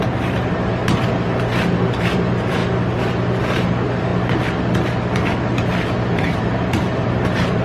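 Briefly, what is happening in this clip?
Metal spatulas chopping and scraping ice cream on a stainless steel cold plate.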